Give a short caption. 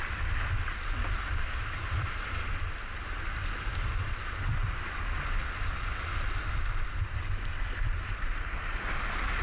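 Rushing whitewater of a river rapid heard from a kayak running it, with water splashing over the boat and a low rumble underneath.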